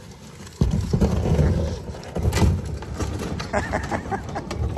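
A small boat's hull being dragged on a tow rope over a concrete ramp edge and across gravel and asphalt, scraping and grinding loudly. The grinding starts suddenly about a second in and carries on steadily.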